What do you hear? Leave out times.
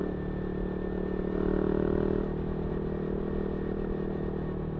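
Yamaha Y15ZR's 150 cc single-cylinder four-stroke engine running through an aftermarket YYPang exhaust while riding, its note rising and falling several times with the throttle.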